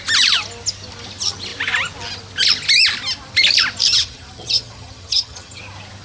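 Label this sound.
bird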